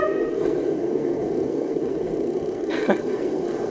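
Steady rushing wind and road noise from riding a bicycle along a paved path, heard on the camera's microphone. A brief tone sounds at the very start.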